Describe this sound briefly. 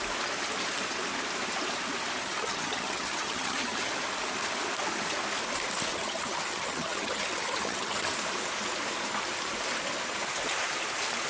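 Shallow stream flowing steadily over rocks, a continuous rushing wash.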